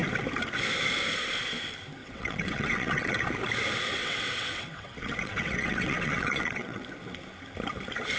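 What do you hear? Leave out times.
Scuba diver breathing through a regulator underwater.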